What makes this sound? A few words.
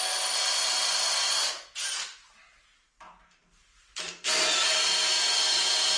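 drill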